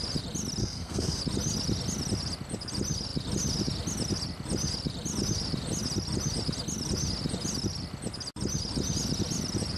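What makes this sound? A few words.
chirping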